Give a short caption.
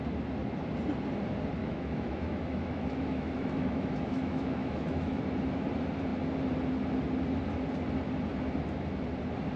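Car driving along a road: steady tyre and engine noise with a low, steady hum.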